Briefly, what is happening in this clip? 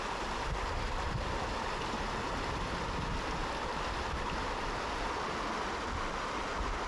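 Eno River rushing steadily over shallow rocky riffles, a continuous splashing water sound.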